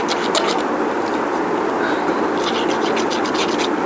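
A scratch-off card's coating being scratched away in quick short strokes, in two spells: one just after the start and another from near the middle to about three seconds in.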